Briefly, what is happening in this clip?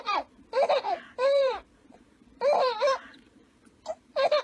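Infant laughing in a run of short, high-pitched giggles, about eight bursts with brief pauses between them.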